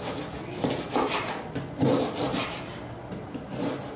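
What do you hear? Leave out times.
A large kitchen knife sawing long thin slices off a log of frozen chicken döner on a bamboo cutting board: repeated rasping strokes through the hard meat, with sharp knocks of the blade on the board.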